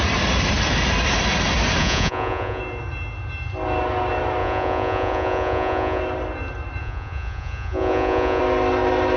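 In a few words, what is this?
train horn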